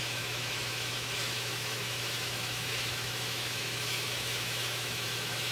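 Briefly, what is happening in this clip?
Cubed steak sizzling as it fries in a little oil in a pan, stirred with a silicone spatula, over the steady hum of a kitchen fan.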